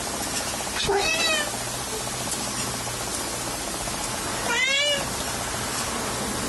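A domestic cat meowing twice, a short call about half a second in and another about four and a half seconds in.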